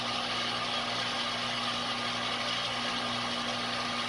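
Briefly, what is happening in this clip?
Electric target retriever motor running steadily, drawing a paper target along its overhead track back to the shooting booth: an even motor hum with a whirr.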